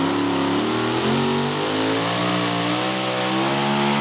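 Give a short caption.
Supercharged alcohol-burning engine of a super modified two-wheel-drive pulling truck running at full throttle as it pulls the sled.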